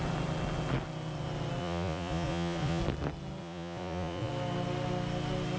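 DJI Phantom 2 quadcopter's electric motors and propellers humming steadily as it hovers, heard from the camera on board. The pitch wavers for a couple of seconds in the middle, with two short bumps about a second and about three seconds in.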